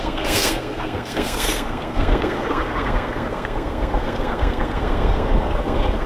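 Water washing and gurgling along a sailboat's hull as it moves under sail, over a low rumble of wind on the microphone. Two short hissing rushes come about half a second and one and a half seconds in.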